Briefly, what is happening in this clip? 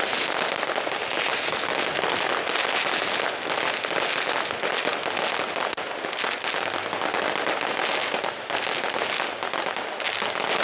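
Aerial fireworks display: a quick run of bursting shells and crackling bangs.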